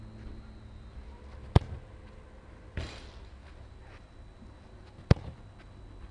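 A football kicked hard twice, two sharp thwacks about three and a half seconds apart, with a smaller, duller hit shortly after the first.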